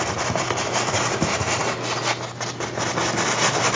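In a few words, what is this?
paintbrush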